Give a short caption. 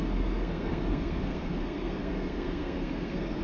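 Steady road and engine rumble of a car driving along a paved road, heard from inside the cabin.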